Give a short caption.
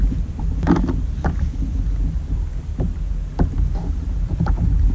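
Wind rumbling on the microphone over open sea, with scattered small clicks and knocks as the catch and tackle are handled on a plastic kayak.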